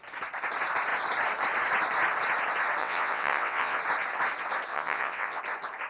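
Audience applauding, with many hands clapping at once. It swells up at the start, holds steady, and begins to die away at the very end.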